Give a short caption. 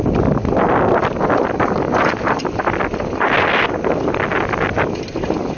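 Mountain bike descending a rough dirt trail at speed: tyres rolling and skidding over dirt, rocks and leaf litter, with the chain and frame rattling and knocking over bumps, and wind buffeting the helmet-camera microphone.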